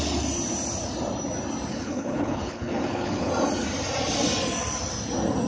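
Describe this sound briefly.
Align T-Rex 500 electric RC helicopter in flight.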